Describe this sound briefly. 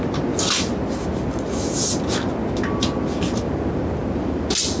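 Scattered light clicks, taps and clatter of hands working at a refrigerator's rear panel, fitting the sheet-metal bottom panel and its screws.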